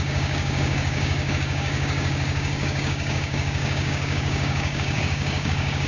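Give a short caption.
Sawmill band saw running and ripping a long hardwood log lengthwise: a steady machine drone with the hiss of the blade through the wood.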